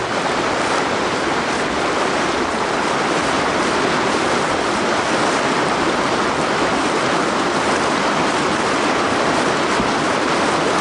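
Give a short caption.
Rushing whitewater in a river rapid.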